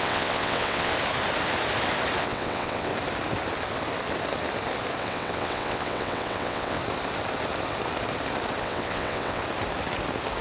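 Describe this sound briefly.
Night chorus of calling animals.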